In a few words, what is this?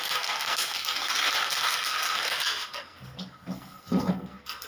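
plastic packaging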